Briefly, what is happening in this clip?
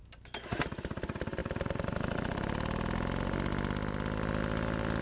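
An engine-like machine sound with a rapid pulsing beat.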